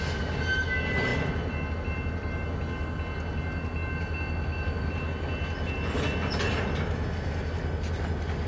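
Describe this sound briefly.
Freight train's boxcars rolling past with a steady low rumble, their wheels squealing in thin high tones.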